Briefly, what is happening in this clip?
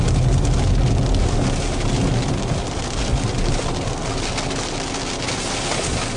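Road and tyre noise inside a Nissan Qashqai's cabin: a low rumble that fades away as the car brakes gently to a stop.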